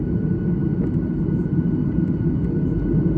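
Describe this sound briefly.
Jet airliner engines heard from inside the cabin during the take-off roll.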